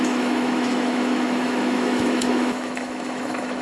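A pot of chicken broth and diced tomatoes heating on an electric cooktop toward a boil: a soft hiss of the heating liquid over a steady low hum, with one small click about two and a half seconds in, after which it gets slightly quieter.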